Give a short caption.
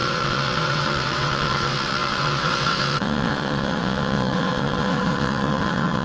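Pressure washer running steadily: a constant engine hum under a hissing water spray.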